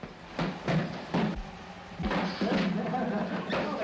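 Boxers sparring: about five irregular thuds of gloved blows and footwork in the ring, over voices in the background.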